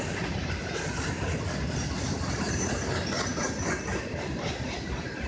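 Empty CSX coal hopper cars rolling past close by: a loud, steady rumble with the clickety-clack of steel wheels on the rail.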